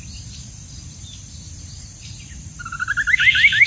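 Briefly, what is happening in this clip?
Rufous-capped babbler calling.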